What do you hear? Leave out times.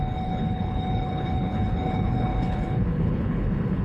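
Cabin sound of a 2012 Ford Focus Electric pulling away hard from a stop: the drivetrain is nearly silent, so what is heard is tyre and road noise rumbling louder and louder as the car gathers speed.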